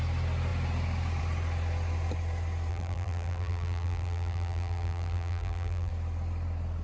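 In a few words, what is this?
diesel engine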